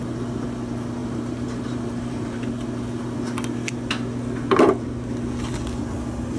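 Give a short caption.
Light clicks and taps of pliers working the clamp on the rubber fuel line at the carburetor, over a steady low hum.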